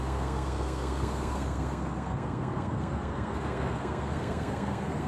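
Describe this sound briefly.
Dense highway traffic of trucks, a bus and cars passing on a multi-lane toll road: a steady rush of tyre noise over a low rumble of heavy engines.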